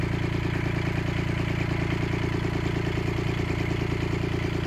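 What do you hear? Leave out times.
Kubota compact tractor's diesel engine idling steadily.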